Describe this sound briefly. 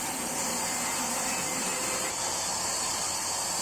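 Sawmill band saw running, its blade cutting lengthwise through a log with a steady, high-pitched hissing whir.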